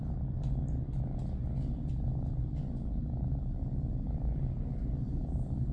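A kitten purring steadily close to the microphone, with a few faint light ticks over it.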